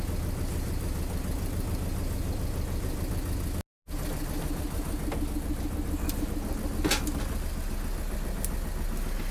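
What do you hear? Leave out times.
Fishing boat's inboard engine running steadily, a low drone.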